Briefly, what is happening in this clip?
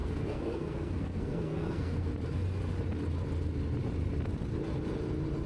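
Yamaha Ténéré 700's parallel-twin engine running under way, its note rising and falling with throttle and gear changes.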